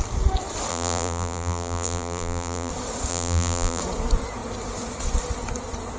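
An insect buzzing steadily in the summer air, with a low rumble of wind on the microphone.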